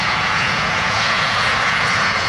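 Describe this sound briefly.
Case IH combine harvester running under load as it harvests soybeans: a steady engine drone with the rush of the threshing machinery.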